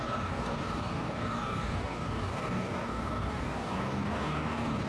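Heavy engines of a police armoured car and a water cannon truck running as they roll slowly forward, a steady low engine hum that grows a little louder about three and a half seconds in.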